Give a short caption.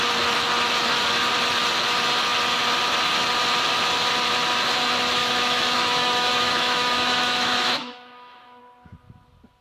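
HobbyKing hobby pulsejet starting up. It gives a couple of single pops.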